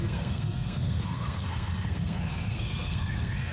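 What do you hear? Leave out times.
Outdoor forest ambience: a steady, high-pitched insect drone over a low rumble.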